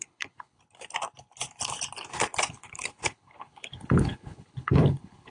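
Wrapping paper rustling and crinkling in short bursts as it is folded and creased over the end of a gift box, with a couple of dull knocks on the table about three and a half and four and a half seconds in.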